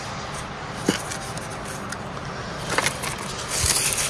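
Small toy pieces being handled: a few light clicks and taps over a faint steady background hum, with a soft rustle rising near the end.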